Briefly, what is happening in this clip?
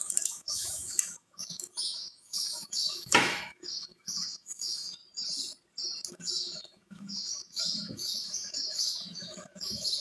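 Enamelled copper magnet-wire coils being worked by hand into the slots of a washing-machine motor stator: irregular crinkling, scratching and small clicks of stiff wire.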